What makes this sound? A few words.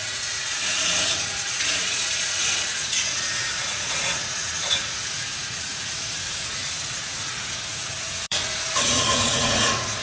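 scraping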